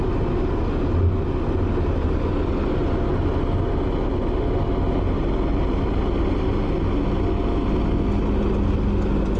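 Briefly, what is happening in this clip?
Diesel engine of a LiuGong single-drum vibratory roller running steadily while the roller works over a gravel road base.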